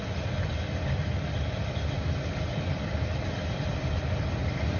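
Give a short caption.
Case IH 8230 combine harvester running while harvesting barley: a steady low machinery drone with a faint hum, growing gradually louder as the machine comes closer.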